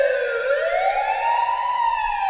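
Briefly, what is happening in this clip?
A wailing siren, its pitch sweeping slowly up and down.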